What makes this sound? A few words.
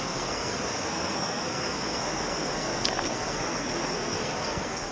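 rushing water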